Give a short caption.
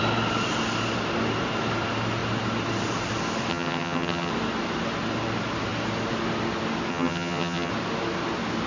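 An R179 subway train pulls away from the platform and rolls off into the tunnel.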